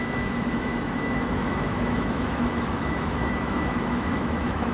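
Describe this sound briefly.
Electric passenger trains rolling through a railway station: a steady noise of wheels on rails.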